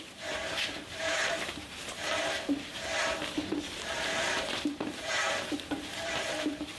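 Athletic shoes squeaking and thudding on a smooth floor during quick side-to-side cutting steps, a squeak or footfall about one to two times a second.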